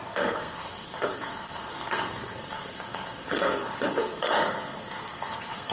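A spoon knocking and scraping in a small bowl of thick paste, about eight sharp taps, loudest about three and a half and four and a half seconds in.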